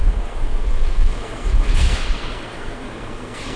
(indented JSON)
{
  "title": "Tt. Vasumweg, Amsterdam, Nederland - Wasted Sound Damen Warehouse",
  "date": "2019-10-16 16:29:00",
  "description": "The wasted sound coming from a big shipyard warehouse.",
  "latitude": "52.41",
  "longitude": "4.88",
  "altitude": "2",
  "timezone": "Europe/Amsterdam"
}